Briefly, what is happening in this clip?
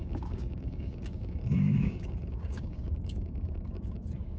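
Eating with a plastic fork from a paper tray: faint clicks and scrapes, and chewing, over a steady low hum in a truck cab.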